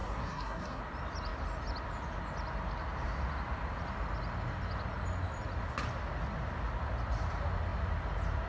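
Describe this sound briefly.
Outdoor trackside ambience.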